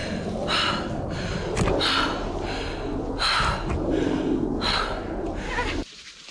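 A hiker breathing hard under a heavy backpacking pack, a loud breath about every second and a half over a low steady rumble, with one knock about one and a half seconds in. The sound drops away suddenly about five and a half seconds in.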